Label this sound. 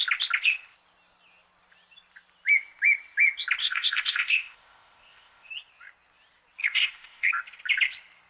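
zebra finch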